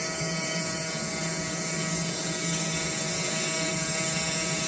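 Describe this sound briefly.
TIG welding arc from an Everlast Typhoon 230 inverter welder, fusing the seams of a sheet-metal tilt/trim reservoir.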